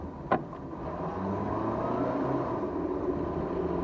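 Engine and road noise of a car heard from inside its cabin while driving slowly, the engine pitch rising as it speeds up from about a second in, then holding steady. A single sharp click sounds about half a second in.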